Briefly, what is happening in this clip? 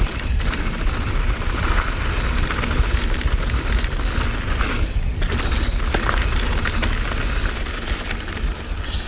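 Wind buffeting a chest-mounted action camera's microphone as a mountain bike rides down a dirt trail, with tyre noise and scattered sharp clicks and rattles from the bike.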